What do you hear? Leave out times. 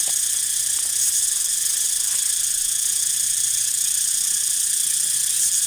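Steady high-pitched drone of an insect chorus, with a few faint clicks of dry sticks being laid on charcoal.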